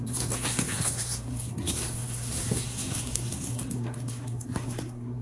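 A large diamond-painting canvas with its plastic cover rustling and crinkling as it is unrolled and smoothed flat by hand, with a few light taps, over a steady low hum.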